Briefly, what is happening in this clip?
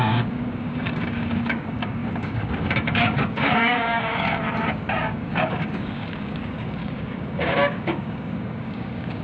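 JCB backhoe loader's diesel engine running steadily under hydraulic load while the backhoe bucket digs, with repeated clanks and scrapes of the bucket on rocks and soil, coming in clusters.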